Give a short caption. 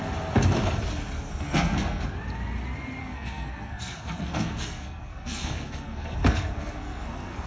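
Automated side-loader garbage truck working bins.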